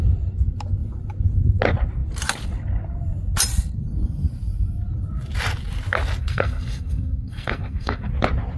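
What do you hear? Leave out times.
Wind rumbling on the microphone, with about a dozen short, sharp cracks scattered through it. The AR-47 rifle does not fire because its magazine is not fully seated.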